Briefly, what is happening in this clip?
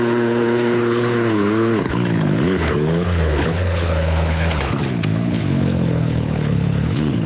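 A hill-climb race UTV's engine revving hard, over and over.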